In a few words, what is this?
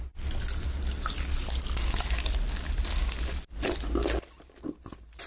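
chewing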